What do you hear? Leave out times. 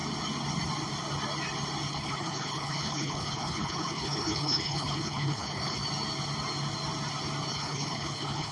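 Cabin noise of an El Dorado National Axess CNG transit bus (Cummins Westport L9N engine, Voith automatic transmission) under way, heard from a rear seat: a steady low engine and drivetrain hum mixed with road noise.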